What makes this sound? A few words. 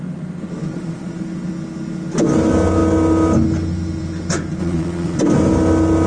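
fuel pump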